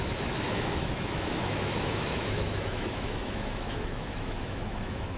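Steady city street traffic noise, with a city bus's engine running at its stop and cars passing, getting louder at the very start on stepping out through the station doors.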